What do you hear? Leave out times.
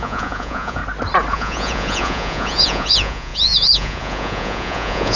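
Fiordland crested penguin chick begging with shrill, wavering peeps.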